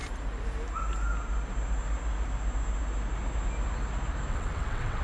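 Peppercorn A1 Pacific steam locomotive 60163 Tornado approaching at speed with its train, a steady rumble growing gradually louder.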